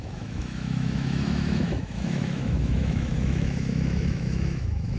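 Small snowmobile engine, the Sharmax SN-280, revving up under load as it pulls on a tow rope, with a brief dip about two seconds in before it runs on at high revs.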